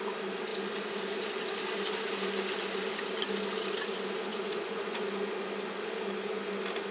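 Steady hum with a hiss of running water from a reverse osmosis filter system running, with a few faint clicks.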